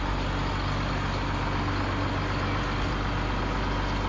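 John Deere 4555 tractor's six-cylinder diesel engine idling steadily just after a start, left running to warm up. A brief click about three seconds in.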